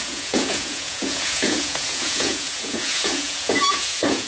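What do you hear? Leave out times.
Food sizzling in a hot metal wok while a metal slotted spatula scrapes and knocks against the pan, turning the stir-fry: a steady sizzle under repeated clanks and scrapes, a few of which ring briefly.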